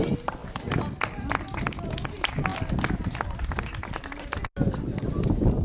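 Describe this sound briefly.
A small outdoor crowd clapping in scattered, uneven claps, with indistinct voices underneath.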